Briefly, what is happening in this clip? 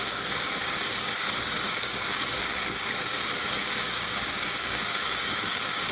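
Hand-held gas torch lit with a sharp click.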